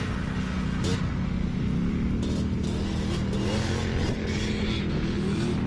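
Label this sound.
ATV engine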